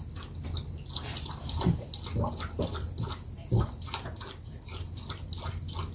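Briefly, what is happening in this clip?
Night insect chorus trilling steadily at one high pitch, with a dense scatter of light irregular ticks over it that grows busier later on and a low rumble underneath that swells now and then.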